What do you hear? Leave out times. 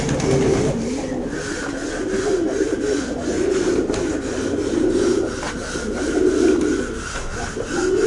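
Domestic pigeons cooing over and over in the loft, several birds overlapping.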